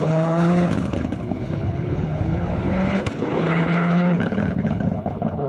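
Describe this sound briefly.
Ford Escort rally cars with turbocharged Cosworth four-cylinder engines, accelerating hard uphill. The revs climb and drop through repeated gear changes, over several passes joined by sudden cuts.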